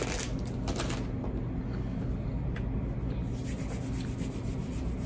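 Snack-bar wrapper crinkling briefly in the first second, then a quiet room with a low hum and a faint click near the middle.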